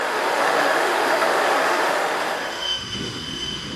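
X-47B drone's jet engine: a steady rushing roar that fades from about two and a half seconds in, leaving a faint, steady high whine near the end.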